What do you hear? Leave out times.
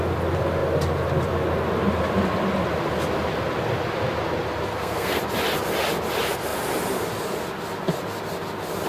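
Cloth wiping and rubbing across a car's vinyl dashboard: a steady, scratchy rubbing made of many fine rapid ticks. A low hum comes and goes underneath.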